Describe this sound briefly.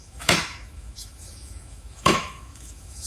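Steel throwing knives thrown one after another and striking their targets.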